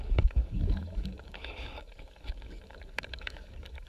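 Water heard underwater: a low, muffled rumble of moving water with scattered clicks and bubbling, loudest in the first second.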